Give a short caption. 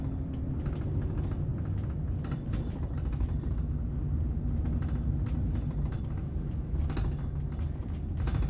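Alexander Dennis Enviro 400 double-decker bus on a Dennis Trident chassis, heard from the upper deck while under way. Its engine and road rumble run steadily under frequent rattles from the body and fittings.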